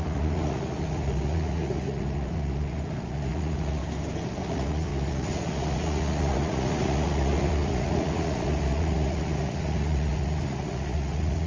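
Steady low mechanical rumble with a slow throb about once a second.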